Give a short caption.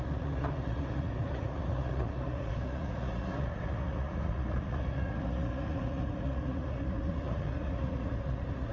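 Kobelco crawler excavator's diesel engine running steadily under load as the bucket digs soil, with a constant low rumble and a steady hum that fades and returns.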